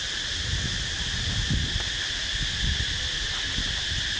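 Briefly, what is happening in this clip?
Steady high-pitched drone of insects, unchanging throughout, with wind rumbling on the microphone.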